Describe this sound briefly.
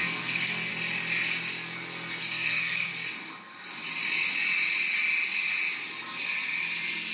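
Power cutting tool running steadily as it cuts through the thin, weathered steel of a mobile home's trailer frame.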